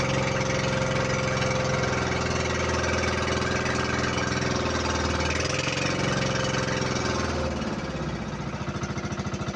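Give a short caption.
Outrigger boat's engine running with a rapid, even firing beat.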